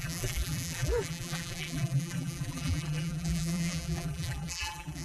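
Open wood fire crackling with scattered faint snaps as meat roasts on sticks over the embers, over a low steady rumble. There is one sharper snap about four and a half seconds in.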